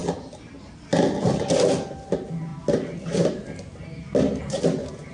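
Cups clattering and knocking together as they are handled and stacked into a tower: a series of short clatters and one sharp click about four seconds in.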